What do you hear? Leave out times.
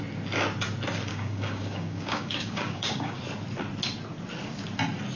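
Stainless steel plates and bowls clinking and scraping as hands scoop rice and a steel bowl is moved, with scattered eating noises between.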